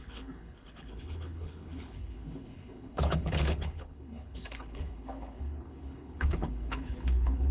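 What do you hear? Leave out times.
Plastic panels and housing parts inside a refrigerator being handled and fitted together, with scattered clicks and knocks.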